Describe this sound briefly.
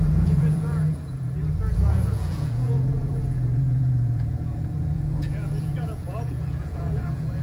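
Off-road rock crawler's engine working under load as it climbs a steep rock ledge, revving up and easing off again and again. Voices of onlookers are heard over it.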